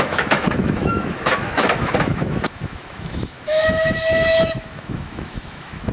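Miniature railway coaches clattering past with sharp, irregular clicks from the wheels. A little under four seconds in, the small steam locomotive gives one steady steam whistle blast of about a second over a hiss of steam.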